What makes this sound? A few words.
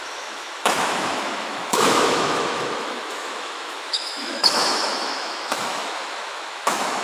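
badminton racket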